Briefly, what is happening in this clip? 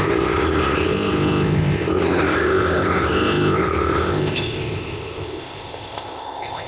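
Small motorcycle ridden along a street, its engine revving up and stepping through several gear changes.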